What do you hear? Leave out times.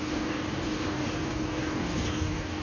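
Hino 1J bus engine running at highway speed, heard from inside the cabin.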